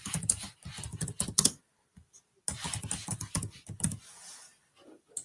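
Typing on a computer keyboard: quick runs of key clicks as a label is typed, with a short pause in the middle and a few more keystrokes near the end.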